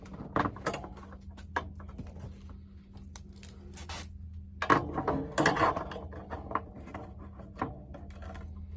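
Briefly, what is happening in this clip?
Hand work on a mower seat: scattered clicks and knocks with bouts of scraping.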